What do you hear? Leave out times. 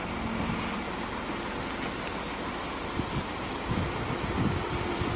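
Heavy-vehicle engine running steadily.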